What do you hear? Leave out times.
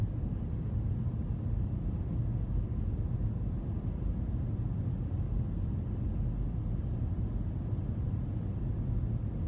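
Steady low rumble of road and engine noise inside a car cruising on the highway.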